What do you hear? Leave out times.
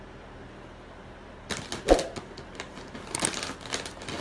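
A cat nosing, biting and pawing at a foil potato-chip bag, making it crinkle and crackle, with two sharp thumps.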